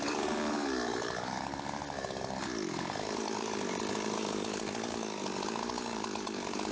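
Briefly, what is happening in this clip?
Two-stroke chainsaw cutting through the trunk of a large tree at its base, the engine held at high revs under load and dropping back and climbing again several times as the bar works through the wood.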